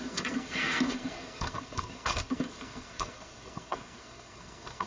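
Handling noise from a metal-cased soldering and hot-air rework station being turned around on a tabletop: about half a dozen scattered sharp clicks and knocks.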